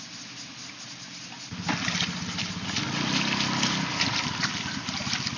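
A hooked fish thrashing and splashing at the water's surface, starting about two seconds in. A loud, steady low rumble runs under the splashes.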